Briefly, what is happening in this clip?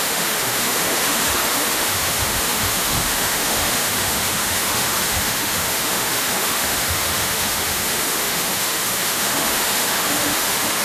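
Heavy rain falling in a steady downpour, an even hiss that holds without let-up.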